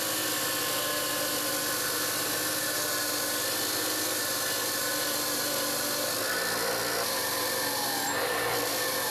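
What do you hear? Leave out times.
Electric bench grinder running a wire wheel that brushes rust and paint off a steel Pulaski axe head.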